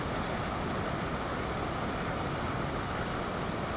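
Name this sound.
wind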